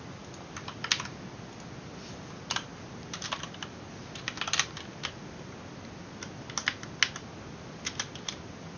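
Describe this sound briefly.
Computer keyboard keystrokes in scattered short bursts, typing commands into a text editor, over faint room tone.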